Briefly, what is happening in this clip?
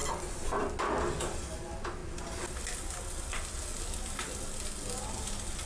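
Two whole sea bream in a wire fish basket sizzling on a gas grill over low heat, with a steady hiss and small crackles and pops.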